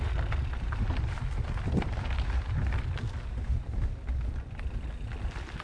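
Steady low wind rumble buffeting an action camera's microphone while riding a mountain bike along a dirt and stone singletrack, with scattered small clicks and rattles from the bike and trail.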